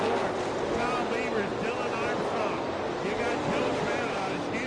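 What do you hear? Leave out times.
Several dirt-track stock cars racing on a clay oval, their engines a continuous loud mix. Pitch glides up and down and the loudness swells and fades as cars pass and work through the corners.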